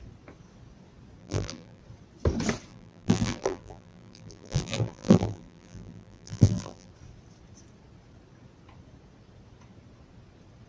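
Unboxing handling noises: a cluster of short rustles and knocks as plastic parts and packaging are moved around in a cardboard box with a foam insert, in the middle of the stretch.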